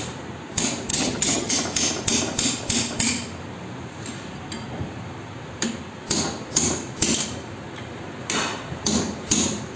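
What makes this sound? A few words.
hammer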